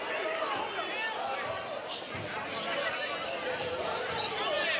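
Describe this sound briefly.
Basketball game in a gymnasium: a packed crowd's chatter and shouts over a basketball bouncing on the hardwood court.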